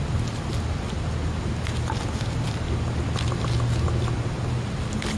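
African pygmy hedgehog chewing on a mesh mint stick, its bites giving faint scattered clicks and crackles, with a few sharper ones about one and a half seconds in and near the end. A faint steady low hum runs underneath.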